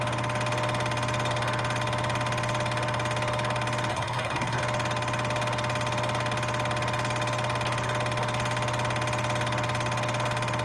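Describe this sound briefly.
Loud, unchanging electrical hum and hiss, several constant tones over a steady noise floor: soundtrack noise from an old analogue video recording.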